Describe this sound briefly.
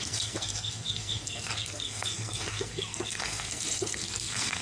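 Pigs rooting and snuffling through dry leaf litter, with scattered rustling and crackling. A fast, even, high-pitched chirping trill comes and goes in the background over a steady low hum.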